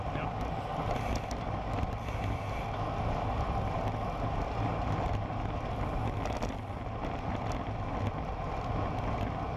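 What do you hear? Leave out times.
Steady rush of wind over a bike-mounted action camera's microphone, mixed with the hum of road-bike tyres on asphalt at about 40 km/h.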